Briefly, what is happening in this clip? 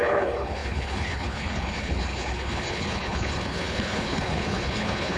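Norfolk Southern diesel freight locomotives, a GE C44-9W leading an EMD SD70M, sound a chord horn in three long blasts for a grade crossing as they approach, over a low engine rumble.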